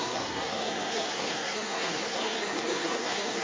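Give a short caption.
Pressure washer running steadily: a machine hum under the hiss of spraying water.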